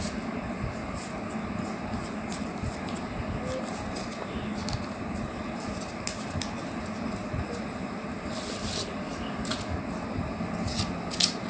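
Newspaper rustling and crinkling as a strip is rolled tightly around a thin stick into a paper tube, with scattered small clicks and crackles over a steady low hum. The crackling gets busier about nine seconds in and again near the end.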